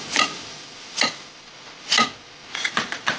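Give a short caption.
Large knife chopping red onions on a chopping board.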